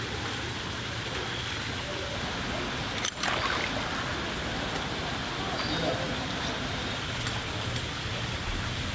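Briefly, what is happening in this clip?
Steady rush of a small waterfall pouring into a pool, with a few sharp splashes as gharials snap at fish in the water.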